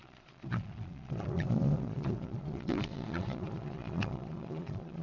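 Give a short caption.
Thunderstorm rain: raindrops tick sharply and irregularly on the camera and nearby surfaces.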